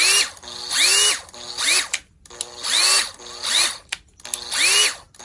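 Makita TW072D 14V cordless impact wrench run free in short trigger pulls, about one a second: each time the motor whines up in pitch and then stops quickly. The quick stops show its electric brake working.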